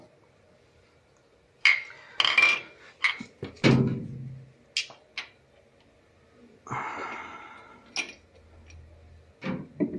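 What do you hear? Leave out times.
Irregular knocks, clicks and clunks of parts being handled as the transmission pulley and drive belt of a Mabe Aqua Saver washing machine are fitted.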